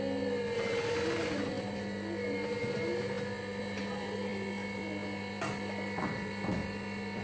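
Motor of a JUKI industrial sewing machine running with a steady hum, without any stitching rhythm. Two sharp clicks come about two-thirds of the way through.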